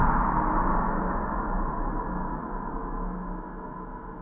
Kaliekiai, Lithuania, traffic (electromagnetic layer)
highway traffic recorded with geophone and electromagnetic antenna
Utenos apskritis, Lietuva